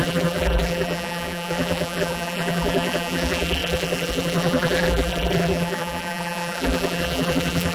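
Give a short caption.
Electric hand mixer running steadily with an even motor hum, its beaters churning thick cake batter in a metal bowl, with a few faint clicks.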